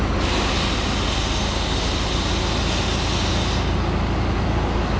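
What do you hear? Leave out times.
A backhoe loader's diesel engine running steadily while the backhoe arm and bucket are worked.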